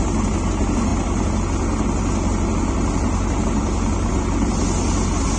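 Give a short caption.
Tractor-driven paddy thresher running steadily under load as rice bundles are fed into it.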